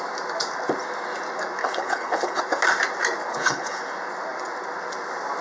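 Oyster knife clicking and scraping against an oyster shell while shucking, a run of small sharp clicks about two seconds in, the loudest near the middle.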